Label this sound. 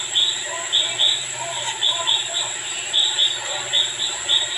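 animal calls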